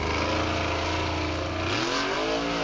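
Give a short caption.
Formula Offroad hillclimb car engines revving hard on a steep dirt climb.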